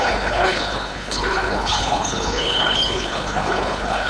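Steady crowd murmur in a basketball arena during play, with a ball bouncing on the court and a short high squeak about two-thirds of the way in.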